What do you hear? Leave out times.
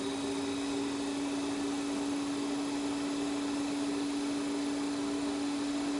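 Heng's Vortex II RV roof vent fan spinning up to high speed.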